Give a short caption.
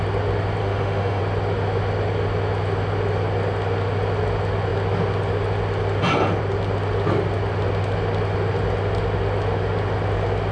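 Induction cooktop running with a steady hum and fan noise, and faint sizzling from a banana-leaf parcel frying in a little oil on the pan.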